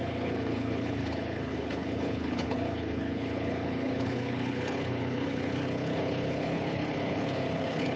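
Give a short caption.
Side-by-side UTV engine running at low speed, a steady note with small rises and dips in pitch, and a few light knocks.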